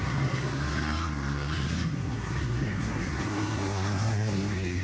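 Motocross dirt bikes racing on a dirt track, several engines heard at once, revving up and down in pitch.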